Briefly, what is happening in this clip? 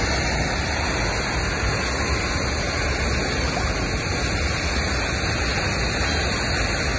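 Fountain water splashing in a steady, unbroken rush.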